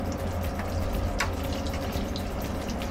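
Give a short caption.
Dredged chicken drumstick deep-frying in hot oil: a steady fine crackling sizzle of bubbling oil over a steady low hum.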